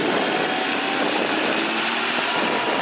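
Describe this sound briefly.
John Deere W650 combine harvester running under load while cutting wheat: a loud, continuous drone of engine and threshing machinery.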